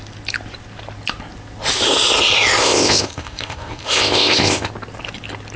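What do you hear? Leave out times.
Close-miked eating of curry rice.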